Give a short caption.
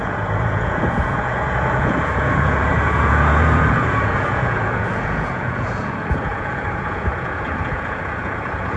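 Diesel engine of a 2002 Freightliner Columbia 120 semi-tractor idling steadily.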